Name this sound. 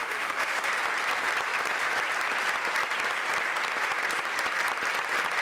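applause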